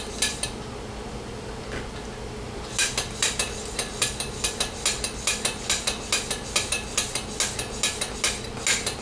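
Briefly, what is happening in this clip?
Hand-operated bicycle shock pump (rated to 300 PSI) being worked to pump air through a Schrader valve into a homemade air-powered shell.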